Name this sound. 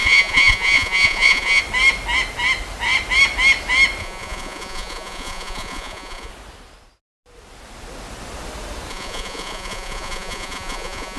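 falcon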